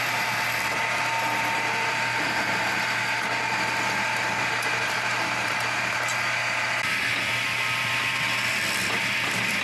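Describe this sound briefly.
Horizontal mortising machine running steadily, its spinning bit cutting a mortise into a wooden table leg.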